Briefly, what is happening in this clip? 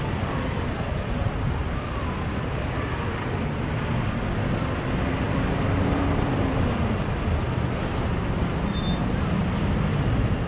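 Steady traffic noise on a busy city street: cars, vans and lorries running and passing, with passers-by talking faintly.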